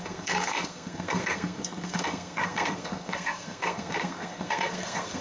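Metal kitchen tongs clicking and scraping as a thick roti is turned over an open gas flame: irregular light ticks, several a second at times, over a faint steady hum.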